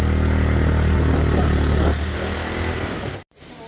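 Small scooter engine running at a steady pitch while riding, easing off and fading about two seconds in. The sound cuts off abruptly near the end.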